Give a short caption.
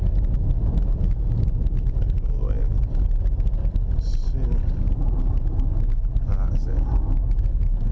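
BMW 325ti Compact's 2.5-litre straight-six and its tyres, heard from inside the cabin as a steady low rumble while the car is driven and slid on an ice track.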